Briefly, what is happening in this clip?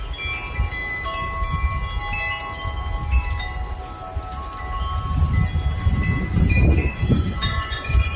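Metal wind chimes ringing continually, many overlapping steady tones struck again and again by the wind.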